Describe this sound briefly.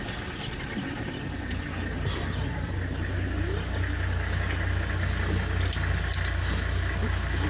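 Vehicle engine idling, a steady low hum that grows slightly louder, with a few faint short chirps high above it.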